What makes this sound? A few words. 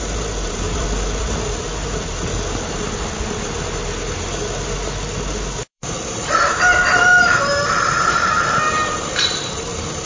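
animal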